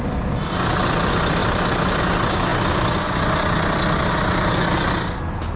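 HGV lorry's diesel engine idling with a steady low rumble. A loud, even hiss starts about half a second in and cuts off sharply about five seconds later.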